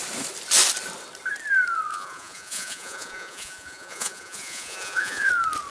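A hawk-like screeching call falling in pitch, heard twice, each under a second and a few seconds apart, over crackling of dry leaves and twigs as the hunter and dog push through brush.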